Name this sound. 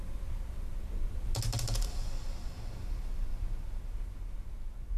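clicks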